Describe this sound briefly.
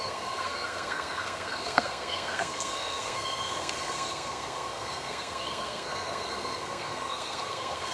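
Wild turkeys (jakes) calling faintly in short soft notes, over a steady faint high tone.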